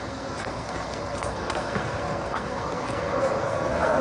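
Rustling and crunching over a dry, leaf-covered dirt track from a run on foot alongside a child's bicycle, with four sharp clicks scattered through it.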